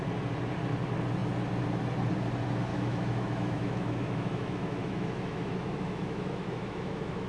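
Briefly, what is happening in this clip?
Camper's air conditioner running with a steady hum of its fan and compressor, cooling the cabin.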